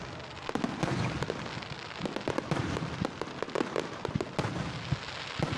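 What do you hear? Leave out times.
Fireworks display: many sharp bangs from shots bursting overhead, coming in quick clusters with brief lulls between them.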